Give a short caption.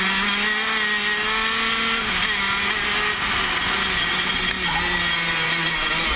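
Tony Kart KZ125 shifter kart's 125cc two-stroke engine at racing speed, heard on board: the pitch climbs hard, drops back, and climbs again over and over as it accelerates through the gears and slows for corners.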